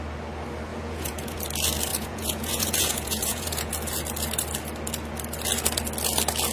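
Crinkly packaging being handled and rustled in irregular crackling bursts, starting about one and a half seconds in after a quiet moment.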